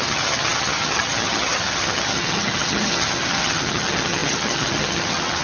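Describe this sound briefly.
Steady rain falling on hard city surfaces, an even hiss.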